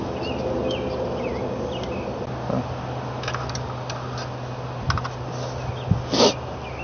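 Scattered light metallic clicks and clinks of hands working among the rocker arms and injector bores of an opened Caterpillar 3126 diesel cylinder head, with a short swish about six and a half seconds in as a shop rag wipes the head. A low steady hum and faint chirps run underneath.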